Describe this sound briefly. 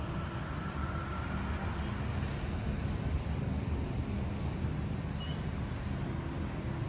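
A motor vehicle engine running at a steady speed, a low even rumble, with traffic noise around it.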